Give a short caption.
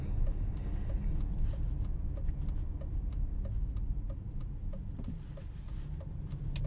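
Cabin sound of a 2005 BMW X5 4.4i's V8 engine and road noise while driving.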